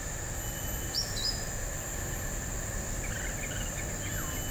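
Outdoor ambience of insects droning steadily on a high pitch, with a short bird chirp about a second in and a few faint chirps later.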